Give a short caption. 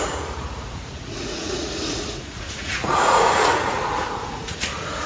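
A woman breathing hard during a dumbbell workout: four separate breaths, faint overall.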